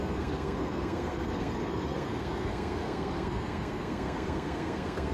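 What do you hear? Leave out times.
Steady low rumbling noise of wind and surf on an open beach, with no breaks or distinct events.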